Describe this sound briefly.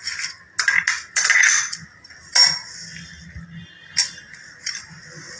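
A steel ladle clinking and scraping against a ceramic plate as it stirs dry split lentils, with the grains rattling.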